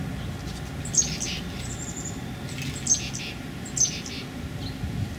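Dark-eyed juncos of the Oregon form giving short, sharp high chip calls, three of them, with a thin high note between the first two. The sound cuts off just before the end.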